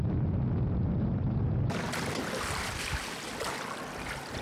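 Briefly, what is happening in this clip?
Outboard motor of a fishing boat running under way, a low rumble.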